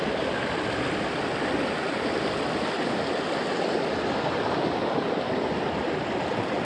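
Shallow, rocky mountain brook running over stones and small cascades: a steady rush of water.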